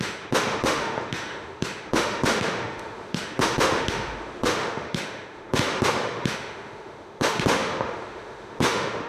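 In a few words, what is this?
fireworks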